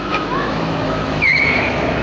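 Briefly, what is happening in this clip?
Street traffic noise.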